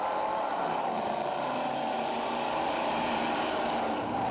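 Engines of several demo trucks running and revving together as they race around the track, loud and continuous, their pitches overlapping and wavering up and down.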